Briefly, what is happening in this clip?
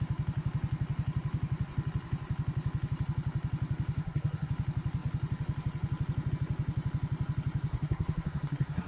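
Suzuki Raider J115 Fi's fuel-injected single-cylinder four-stroke engine idling steadily just after starting.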